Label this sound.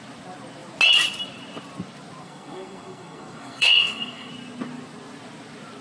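baseball bat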